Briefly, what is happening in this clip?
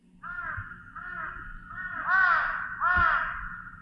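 Crows cawing.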